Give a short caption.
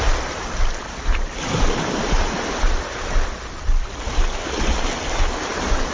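Wind buffeting the microphone over small waves washing onto a pebble shore, with a regular rhythm of footsteps crunching on the pebbles.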